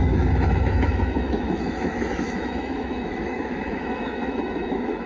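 Amtrak passenger train passing close by at a grade crossing. The locomotive's heavy rumble fades after about a second and a half into the steady rolling noise of the passenger cars on the rails.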